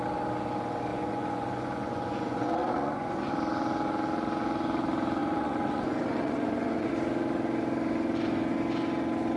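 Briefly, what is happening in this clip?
Steady drone of a marine engine, several held tones together, over a haze of rushing water.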